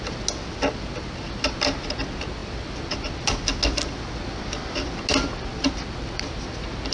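Irregular small clicks and ticks from a Willcox & Gibbs sewing machine's automatic tension assembly being twisted and worked by hand, the loudest about five seconds in; the tension is stuck and won't come out.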